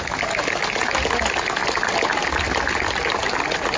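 An audience applauding: dense clapping that starts suddenly and holds steady.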